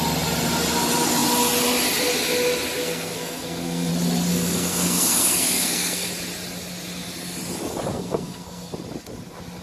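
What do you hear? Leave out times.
Class 170 Turbostar diesel multiple unit running along the platform.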